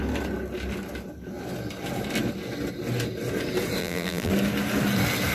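N-scale model of an S 699 electric locomotive running along the track: a faint steady motor hum with scattered clicks of the wheels over the rails. It grows louder toward the end as the model approaches.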